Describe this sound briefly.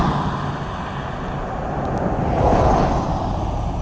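Road traffic: two vehicles pass one after the other.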